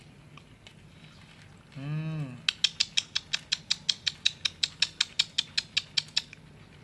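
Cats crunching dry kibble: a rapid, regular run of crisp crunches, about five a second, that starts about two and a half seconds in and stops shortly before the end. Just before it, a brief low hum rises and falls in pitch.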